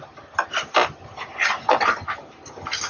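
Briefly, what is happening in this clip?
Stacked masonite printing plates being handled and shifted by hand.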